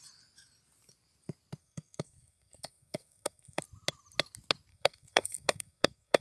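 Flat steel blade striking and prying at shale rock: a run of sharp knocks and cracks that starts about one and a half seconds in and comes quicker and louder toward the end.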